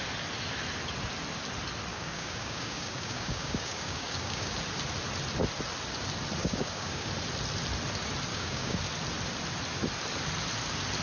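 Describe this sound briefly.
Heavy rain pouring steadily onto pavement in a thunderstorm, slowly growing heavier, with a few sharp knocks.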